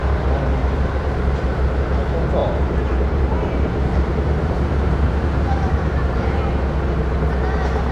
Traffic sound, Train traveling through, Construction sound
Zoom H6 +Rode NT4
Hsinchu City, Taiwan, 13 February 2017